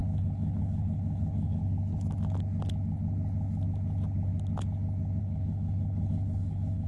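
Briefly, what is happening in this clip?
Chevrolet Silverado's exhaust running at a steady idle through an 8-inch polished exhaust tip: an even, low rumble.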